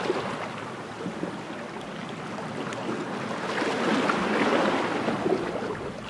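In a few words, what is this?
waves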